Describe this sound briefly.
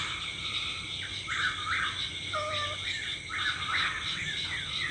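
Dusk chorus of frogs and insects keeping up a steady high drone, while a whip-poor-will repeats its short call over and over.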